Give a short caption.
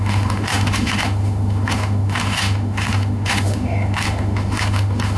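A 2x2 plastic puzzle cube being turned rapidly by hand.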